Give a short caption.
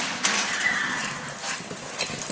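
Horses running on soft arena dirt during a roping run, with hoofbeats, rattling knocks and a few short high yelps.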